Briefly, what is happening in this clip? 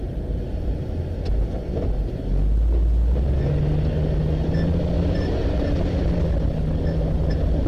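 Jeep CJ7's engine running as it drives a dirt trail, its pitch shifting up and down with the throttle.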